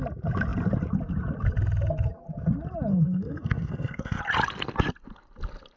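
Muffled underwater sound of a diver working the lake bottom: a low bubbling rumble with a wavering, swooping hum, then a short rush of splashing water about four and a half seconds in as the camera breaks the surface.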